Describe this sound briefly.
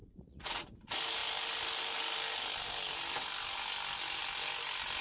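Cordless impact wrench: a few short taps on the trigger.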